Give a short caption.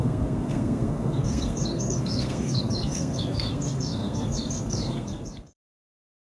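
Low, steady rumble of rockfall crashing down the steep walls of Kilauea's Halemaumau crater after a summit collapse/explosion event.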